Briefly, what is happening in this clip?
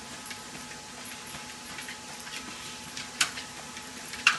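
Domyos treadmill running under a walking dog: a steady motor hum and whine with light, regular ticking.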